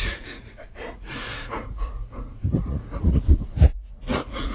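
Chocolate Labrador snuffling and breathing right into a handheld microphone in short, quick puffs, with a couple of low thumps about three and a half seconds in.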